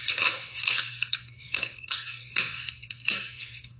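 Several sharp, irregularly spaced clicks and knocks, about seven over four seconds, over a faint steady low hum.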